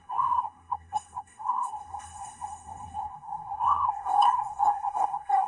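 Zebra dove (a Thai 'Bangkok' perkutut) singing. A few short cooing notes come about half a second in, followed by a long rolling string of coos that grows louder toward the end.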